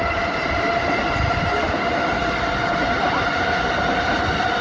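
Electric express train running on the tracks below: a steady whine of several tones from its traction motors over a low rumble.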